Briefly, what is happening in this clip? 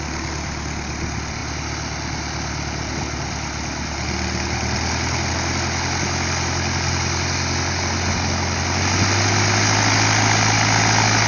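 Light propeller training airplane's engine running as the plane rolls past on the ground.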